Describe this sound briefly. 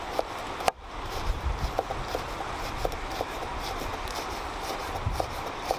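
Kitchen knife slicing chili peppers on a wooden cutting board.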